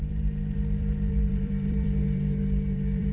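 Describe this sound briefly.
Kawasaki Ninja 300's parallel-twin engine pulling away and shifting up through the gears.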